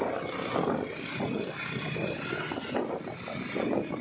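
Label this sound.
vehicle engine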